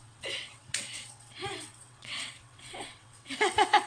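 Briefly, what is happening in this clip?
Small dogs playing: short huffing breaths and a sharp click.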